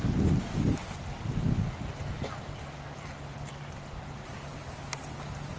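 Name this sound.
wind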